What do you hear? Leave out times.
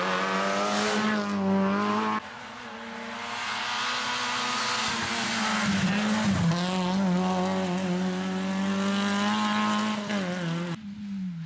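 Fiat Seicento rally car's engine driven hard on a tarmac stage: the note is held at high revs and dips and climbs again and again with gear changes and lifts.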